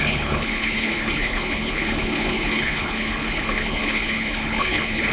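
Motorboat engine running steadily with the wake splashing and rushing alongside the hull. The engine's low hum lightens about half a second in.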